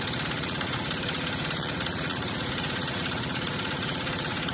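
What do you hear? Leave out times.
A wood lathe's drive engine runs steadily throughout.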